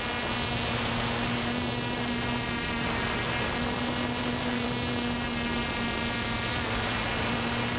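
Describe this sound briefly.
Camera drone's motors and propellers buzzing in flight, a loud, steady hum heard from the drone's own camera.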